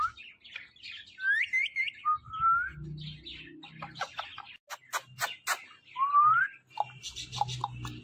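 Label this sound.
parrot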